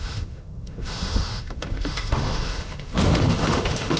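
A side-by-side UTV lying on its side is rolled back over and drops onto its wheels about three seconds in, with a loud crashing thud that rattles on for about a second.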